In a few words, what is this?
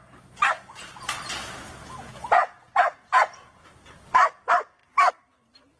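dog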